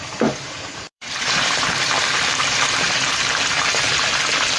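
Marinated chicken pieces deep-frying in hot oil in a wok, sizzling. The sizzle is quiet at first, drops out briefly about a second in, then comes back louder and steady with fine crackles.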